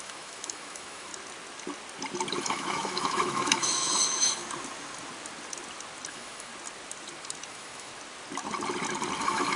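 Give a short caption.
A scuba diver breathing through a regulator underwater.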